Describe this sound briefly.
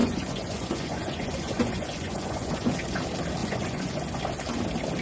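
Heavy rain falling steadily, with water running off overhead and dripping and splashing down close by, adding scattered small ticks of drops.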